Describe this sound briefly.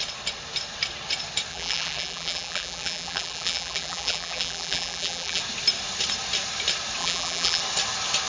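Midland Railway 4F 0-6-0 steam locomotive No. 43924 drawing slowly into a station: a steady steam hiss with a regular beat of short sharp strokes, growing louder as it comes nearer.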